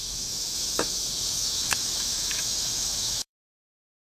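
Steady chorus of crickets, with two sharp clicks about one and two seconds in. The sound cuts off suddenly a little past three seconds, into dead silence.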